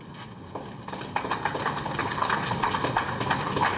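An audience clapping. The applause starts under a second in and grows fuller about one and a half seconds in.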